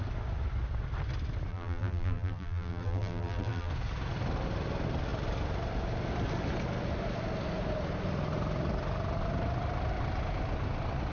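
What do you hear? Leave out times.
Go-kart engine running hard.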